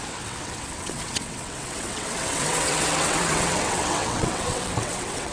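A car passing on a wet road: tyre hiss swells up, peaks about halfway through, then fades away.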